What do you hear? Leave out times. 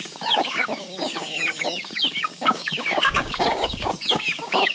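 A flock of chickens feeding.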